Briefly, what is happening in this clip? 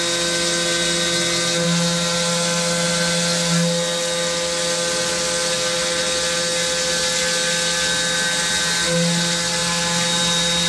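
Syil X7 CNC mill's spindle running a 1/4-inch three-flute flat endmill at 10,000 RPM through a 3D adaptive clearing cut under flood coolant.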